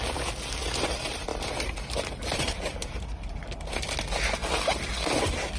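Plastic packaging crinkling and tearing as a large package is opened by hand, with a few sharp snaps of plastic scattered through it; the loudest comes near the end.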